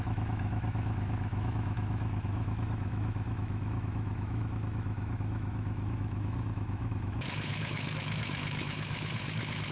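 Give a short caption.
Kawasaki Z1300's inline-six idling steadily.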